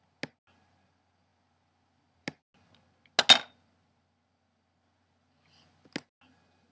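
A few short, sharp clicks, spaced irregularly, the loudest a double click about three and a half seconds in, with silence between them.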